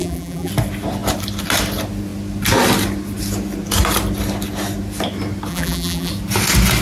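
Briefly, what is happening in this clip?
Small plastic zip-lock bags of modelling clay rustling and crinkling as they are handled and packed into a cardboard box, in faint irregular bursts with light taps. A faint steady hum runs underneath.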